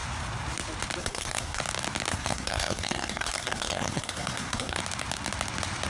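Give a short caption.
Devil's Poison firework fountain burning.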